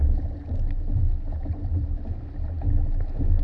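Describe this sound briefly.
Wind buffeting the boat-mounted camera's microphone in an uneven low rumble, over water rushing and splashing along the hulls of a Hobie Tandem Island sailing trimaran under way.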